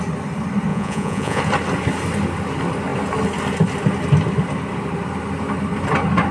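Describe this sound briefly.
Diesel engines of a hydraulic excavator and a Bharat Benz tipper truck running steadily, with scattered knocks and clatter of broken rock being dropped into the truck's steel body.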